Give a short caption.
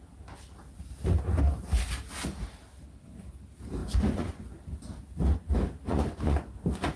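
Laundry being dropped by hand into the open drum of an Indesit IDC8T3 condenser tumble dryer.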